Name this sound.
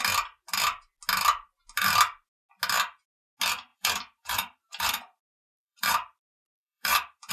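mouse scroll wheel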